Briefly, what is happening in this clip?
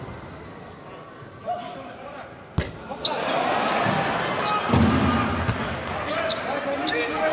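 Basketball bounced a few times on the hardwood court in a large arena.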